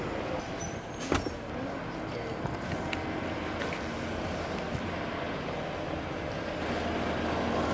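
Steady traffic noise from idling cars and a shuttle bus, with a sharp knock about a second in. Near the end the street noise drops away to a low hum.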